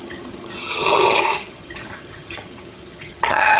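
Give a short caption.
A man's breathy noises.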